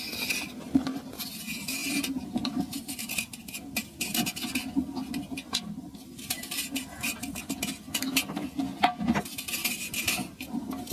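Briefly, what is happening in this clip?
A lump of packed, dried sand scraped with a small knife blade and crumbled by a thumb: a gritty rasping in repeated short strokes as the sand breaks away.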